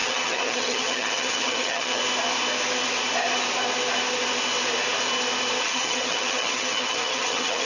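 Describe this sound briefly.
Steady mechanical whir with a constant, unchanging hum.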